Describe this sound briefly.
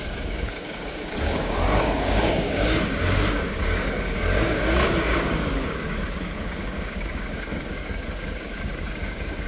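Old jeep engines running.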